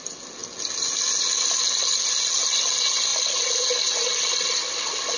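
Tamarind water being poured into hot oil with frying shallots in a clay pot: a steady sizzling hiss and pouring that starts about a second in.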